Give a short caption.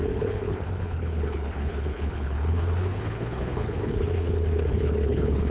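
Snowmobile engine running steadily under way.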